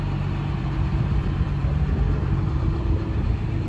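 Hydraulic excavator's diesel engine running steadily, heard close to the machine: a constant low hum that does not rise or fall.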